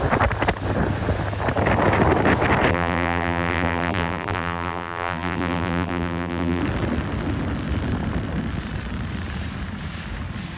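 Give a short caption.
Wind buffeting the microphone over choppy water.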